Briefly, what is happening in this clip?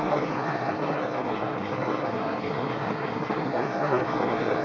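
Steady rush of wind over the microphone on a ship's open deck: an even noise that stays at one level, with no distinct events.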